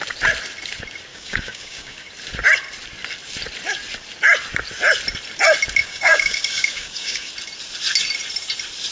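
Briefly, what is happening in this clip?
Small hunting dogs barking and yapping in short repeated calls as they worry a shot wild boar.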